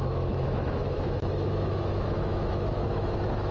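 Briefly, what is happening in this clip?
BMW GS Adventure motorcycle engine running at a steady cruise, with wind and tyre noise from the gravel road.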